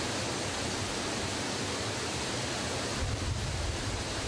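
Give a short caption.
Waterfall in high flow after heavy rains: a loud, steady rush of water plunging into a rocky pool and churning white water, briefly swelling a few times.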